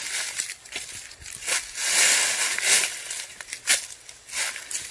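Dry fallen leaves crunching and crackling under a toddler's small footsteps and kicks, in uneven bursts.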